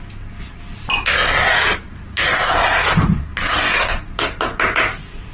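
A knife blade scraping across a plastic chopping board, pushing chopped vegetables off into a glass bowl: three rasping strokes, then a few quick taps near the end.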